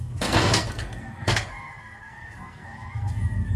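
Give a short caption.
A rooster crowing in the background over a low steady rumble, with about four sharp metal clanks as a steel drum-brake shoe is handled on the workbench.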